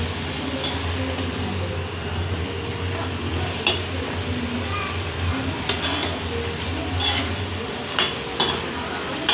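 Fuchka puris sizzling steadily as they fry in hot oil in a metal kadai. A perforated metal slotted spoon turns them, clinking and scraping against the pan several times in the second half, loudest near the end.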